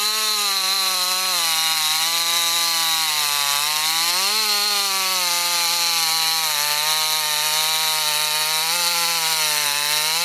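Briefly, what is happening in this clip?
Husqvarna 346XP two-stroke chainsaw, fitted with a 7-pin .325 sprocket and an 18-inch bar, running at full throttle as it cuts through a log; the engine note wavers under load.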